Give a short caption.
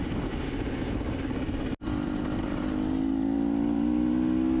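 Enduro motorcycle engine running under throttle, its revs rising and falling throughout.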